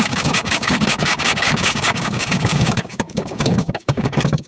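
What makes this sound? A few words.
cabinet hardware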